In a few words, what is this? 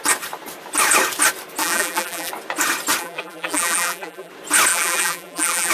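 sewing machine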